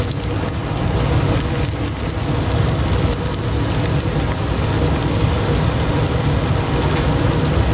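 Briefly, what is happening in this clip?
Minced beef sizzling steadily as it fries in hot oil, with a few brief knocks.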